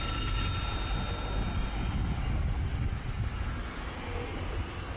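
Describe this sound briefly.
Outdoor ambience: a steady low rumble.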